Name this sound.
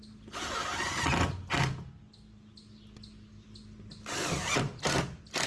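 cordless drill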